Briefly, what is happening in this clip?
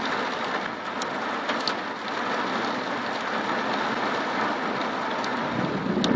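Storm rain starting on window glass.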